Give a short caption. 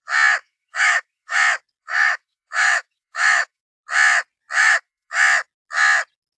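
A perched crow cawing.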